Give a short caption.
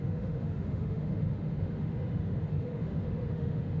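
Steady cabin noise inside an Airbus A320 on final approach: a low rumble of engines and airflow, with a steady mid-pitched hum running through it.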